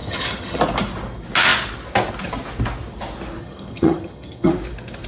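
Handling noise on a desk: about five separate sharp clicks and light knocks as a mouse box, a knife and a computer mouse are picked up and set down, the loudest a little under one and a half seconds in.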